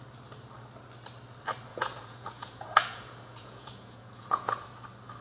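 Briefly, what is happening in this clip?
Rubber balloons being stretched and worked by hand, giving scattered short squeaks and snaps, a few at a time, over a steady low hum.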